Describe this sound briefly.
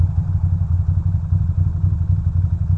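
2006 Ducati Monster 620's air-cooled L-twin engine running steadily at low revs, a deep, even drone with no revving.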